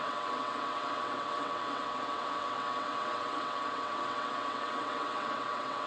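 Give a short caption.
Harbor Freight 6x26 mini milling machine running a 3/4-inch end mill through a steel bar, cutting a flat: a steady spindle whine with even cutting noise throughout.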